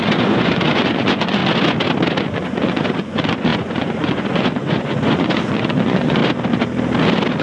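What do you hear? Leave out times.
Motorcycle engine running under acceleration.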